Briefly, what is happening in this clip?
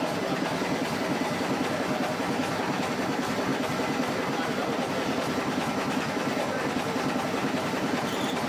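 Antique belt-driven generator and the stationary engine turning it, running steadily at speed with a fast, even mechanical clatter.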